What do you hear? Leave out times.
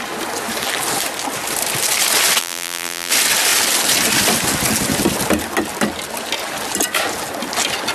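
Irregular sharp knocks and clatters over a background of trickling stream water.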